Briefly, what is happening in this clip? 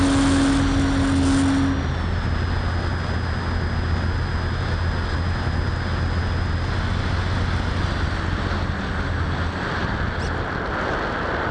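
Onboard sound of a Parkzone Sport Cub RC airplane in flight: its electric motor and propeller run with a steady thin whine under heavy wind rush.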